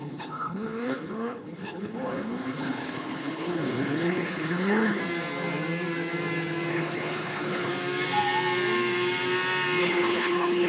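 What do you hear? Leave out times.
Sport-bike engine revved hard during a burnout: the revs rise and fall a few times.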